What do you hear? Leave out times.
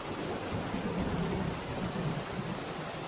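Heavy rain falling steadily, with low rolls of distant thunder rumbling up several times.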